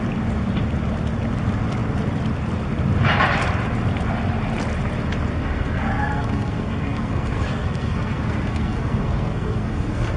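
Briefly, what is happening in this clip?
Wind buffeting the microphone as a steady low rumble.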